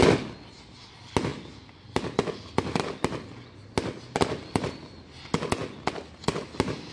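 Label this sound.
fireworks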